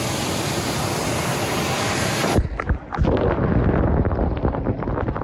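Small waterfall rushing steadily into a pool. About two and a half seconds in, the microphone plunges underwater: the rush turns muffled and dull, with bubbling and a run of clicks and knocks.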